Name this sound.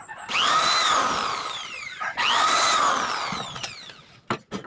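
electric drill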